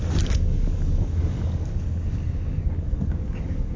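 Fishing boat's engine running low and steady, with wind buffeting the microphone and the sea washing around. A short crackle comes about half a second in.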